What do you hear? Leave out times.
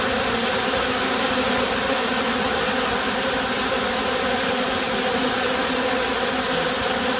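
Steady buzzing hum of a crowd of honeybees flying about a wooden hive entrance, busy enough that the beekeeper wonders whether it is robbing.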